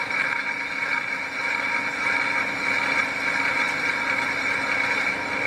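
Metal lathe running in low gear at about 270 RPM while the tool takes a light finishing cut across the face of a large cast housing: a steady mechanical whine with a high, even tone.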